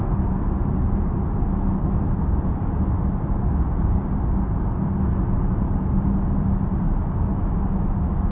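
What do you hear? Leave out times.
Interior cabin noise of a Citroen C5 Aircross plug-in hybrid cruising at motorway speed: a steady roar of tyres and wind with a low hum underneath.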